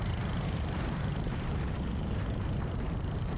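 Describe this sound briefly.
Racing go-kart's engine running continuously at speed, heard from a camera mounted on the kart, with a heavy, steady low rumble of engine and wind noise.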